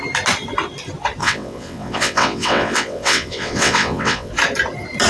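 Irregular clicks and ticks of a screwdriver undoing the screws on a plastic hair dryer housing, with a louder knock near the end.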